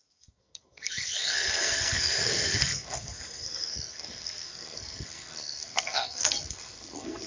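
Cordless electric string trimmer starting about half a second in, its whine rising quickly to speed and holding steady, then dropping back to a lower, steady running sound as the line cuts through long grass. A few sharp ticks come near the end.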